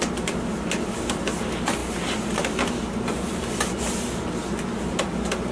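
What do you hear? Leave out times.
Hands pressing and smoothing a stick-on protective pad onto the plastic shell of a Ninebot One Z10 electric unicycle.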